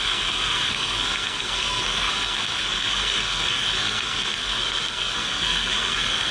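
Steady engine and tyre noise from an off-road vehicle riding along a gravel road, picked up by an onboard camera, with a low wind rumble on the microphone. It holds even throughout, with no revving or gear changes.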